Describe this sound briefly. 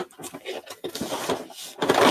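Handling of a cardboard box as a built Lego set is worked out of it: a few light knocks.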